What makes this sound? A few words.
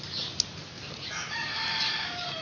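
rooster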